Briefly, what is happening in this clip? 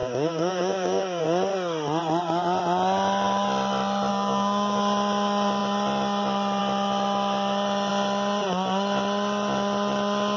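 Chainsaw engine revving up and running at high, steady speed, with a few short dips in pitch.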